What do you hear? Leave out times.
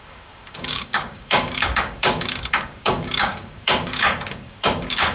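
Ratcheting wrench clicking as it tightens the nut that holds a brake hose fitting to its frame bracket.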